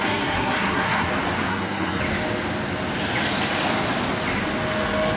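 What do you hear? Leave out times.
Helicopter flying overhead: a steady engine drone and whine over an outdoor street noise haze.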